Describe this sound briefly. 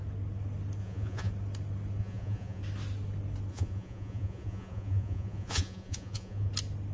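Scattered clicks and knocks of a Toshiba e-Studio printer's fuser unit being handled as its heat roller is taken out: plastic housing and metal bearing parts knocking together.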